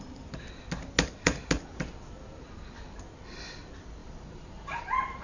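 Three sharp computer-mouse clicks in quick succession, about a quarter second apart, a little after a second in. Near the end, a dog whimpers and yips in short high cries.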